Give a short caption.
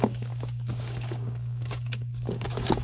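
Scattered plastic clicks and knocks as hands handle a clear plastic suction cup and its tubing, over a steady low hum.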